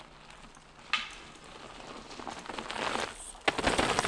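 Mountain bike tyres rolling over a rocky dirt trail, with a crackle of grit and leaf litter. It grows louder as the bike nears and has a sharp knock shortly before the end.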